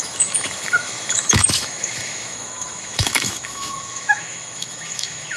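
Sharp knocks of a capuchin monkey's hammer stone striking down on a rock, three hard blows well apart, the strongest about a second in. Behind them run a steady high-pitched hum and a few faint chirps.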